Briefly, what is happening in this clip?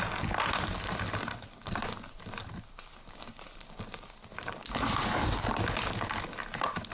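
Reformed gym chalk being crumbled and crushed between the fingers: crisp crunching and crackling as the chunks break, with pieces and powder pattering back onto the pile. The crunching swells into louder, denser stretches several times.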